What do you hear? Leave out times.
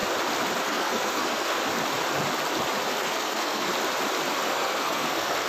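Shallow, rocky river flowing over boulders in small rapids: a steady rush and babble of water.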